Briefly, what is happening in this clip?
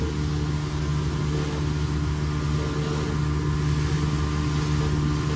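An engine running steadily at constant speed: a low, even hum with a steady hiss over it.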